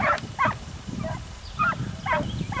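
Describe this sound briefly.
A pack of hare-hunting hounds baying in the distance, a fast, irregular run of short barks as they work a hare's scent trail.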